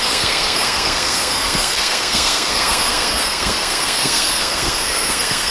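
Footsteps at a steady walking pace on a paved road, over a constant high-pitched insect drone, with a few faint bird chirps.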